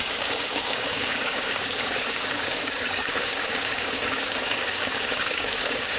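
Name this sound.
water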